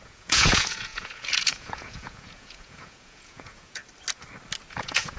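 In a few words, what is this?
impact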